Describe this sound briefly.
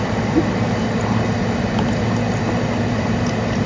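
A person slurping and chewing ramen noodles, soft wet mouth sounds over a steady low hum.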